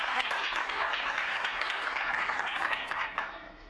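Audience applauding, a dense patter of claps that dies away about three and a half seconds in.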